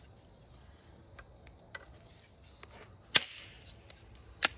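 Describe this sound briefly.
Dry, cracked bamboo being snapped and split apart by hand into kindling pieces.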